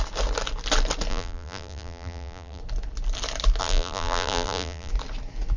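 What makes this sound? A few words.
card pack wrapper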